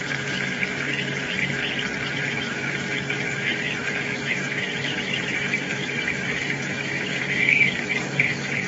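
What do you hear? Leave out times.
Water trickling in a thin, steady stream from the open stopcock of a draining glass burette.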